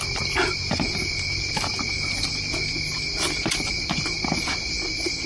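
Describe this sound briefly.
Night insects such as crickets chirring steadily in the background.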